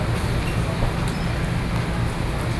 in the Station entrance, Zoom H4n+ Soundman OKM II